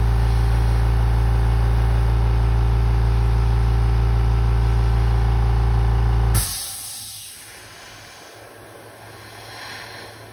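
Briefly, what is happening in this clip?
Airbrush air hissing softly in short spells.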